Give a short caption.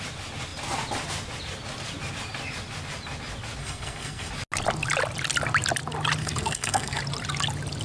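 Hands washing a batch of small fish in a plastic basin of water: repeated splashing and sloshing, with a quieter stretch before the splashing starts.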